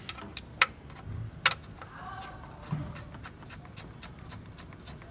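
Hand-fitting a small bolt into the metal bracket of a plastic engine-bay reservoir: sharp clicks and knocks, the loudest about a half and one and a half seconds in, then a run of faint rapid ticking near the end.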